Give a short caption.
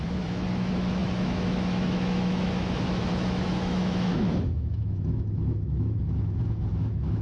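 Pro Outlaw 632 drag car's 632-cubic-inch V8 heard from inside the cockpit: it is idling with a heavy rumble.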